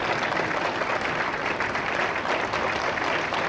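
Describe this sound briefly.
A large crowd applauding continuously.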